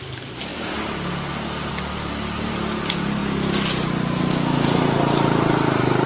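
A motor vehicle's engine droning steadily, growing louder as it comes nearer.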